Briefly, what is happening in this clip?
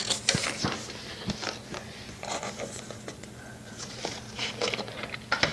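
Scratchy rustling and scattered sharp clicks right against the phone's microphone, as something rubs and taps on the phone.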